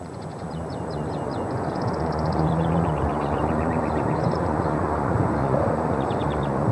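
Rural outdoor ambience fading in: a steady low drone and wind-like noise, with short bursts of high bird chirping over it.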